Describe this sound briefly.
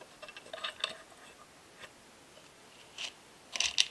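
Small metal parts of a four-cylinder engine model kit clicking and clinking as they are handled: valve-spring assemblies fitted into the metal cylinder head and valves lifted from a plastic tray.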